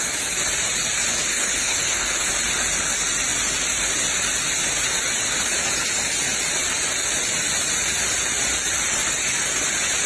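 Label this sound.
waterfall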